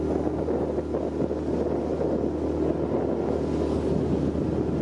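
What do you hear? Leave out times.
A motorboat's engine running at a steady cruising speed, a constant drone with wind buffeting the microphone and water rushing past the hull.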